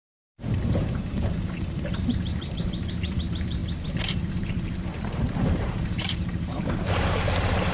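Boat motor running steadily at a low, even pitch. About two seconds in, a bird sings a fast trill of high notes lasting about two seconds, and two short sharp sounds come later.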